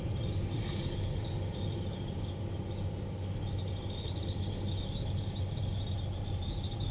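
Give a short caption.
Peterbilt 337 truck's diesel engine running steadily at about 1,900 rpm while cruising, heard from inside the cab as a constant low drone with road noise and a faint steady high whine.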